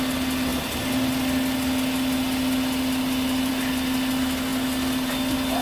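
Recycling truck's engine idling, an even running sound with a constant hum that does not change.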